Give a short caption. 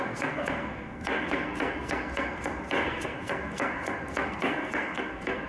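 Chef's knife chopping carrot into thin julienne strips on a plastic cutting board.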